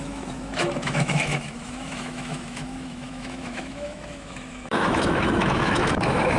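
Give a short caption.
JCB backhoe loader at work, its diesel engine running as the bucket digs rocky soil.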